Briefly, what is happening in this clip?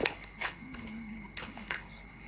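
Dishes and kitchen utensils clinking and knocking in scattered, uneven clicks.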